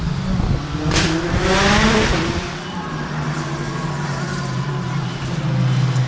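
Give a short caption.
BTCC touring cars lapping the circuit, several engines rising and falling in pitch through their gear changes as they pass one after another.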